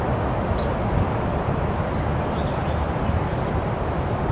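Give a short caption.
Steady low outdoor background rumble.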